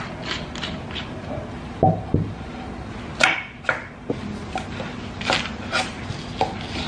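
Wooden cutting board set down with two dull thumps, then a large chef's knife cutting a leek on it: a series of sharp, irregularly spaced knocks as the blade strikes the board.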